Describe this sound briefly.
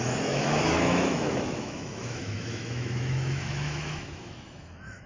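Nissan RD28 straight-six diesel with compound turbochargers driving past.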